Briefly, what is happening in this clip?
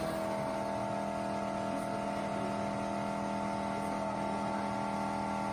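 CNC wood turning lathe spinning a spindle blank while its cutter turns it into a baluster: a steady motor whine under the rasp of the cutter on the wood.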